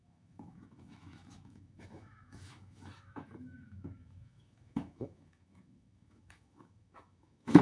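Cardboard toy box being handled: faint scratching, rustling and small taps of fingers and box. Near the end comes one loud, sharp sound.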